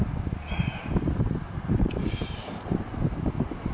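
Wind rumbling on the microphone while a steel screw is unscrewed from a plastic suspension arm with a screwdriver, with the nut held in vise grips. A faint click is heard about two seconds in.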